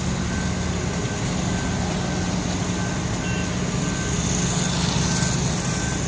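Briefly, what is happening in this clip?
Concrete pump truck's diesel engine running steadily under load while it pumps concrete up the boom.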